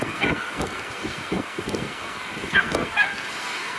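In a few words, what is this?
gull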